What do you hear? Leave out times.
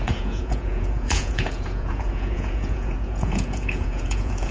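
Pit bull gnawing a dried pig ear.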